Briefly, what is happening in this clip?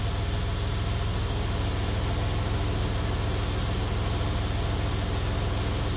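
1992 Toyota 4Runner engine idling steadily while its air conditioning is being charged with R134a refrigerant.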